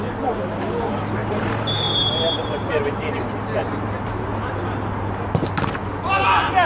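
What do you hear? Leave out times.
Outdoor amateur football.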